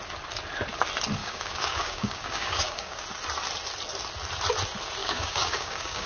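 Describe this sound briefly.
Beef and rice sizzling and crackling in a hot pot still on the heat of a tabletop stove: a steady hiss with many small pops. Wooden spoons scrape and click against the pot now and then.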